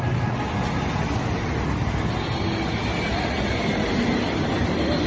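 Steady city road traffic: motorcycles, scooters, auto-rickshaws and buses running past, a continuous din of engines and tyres.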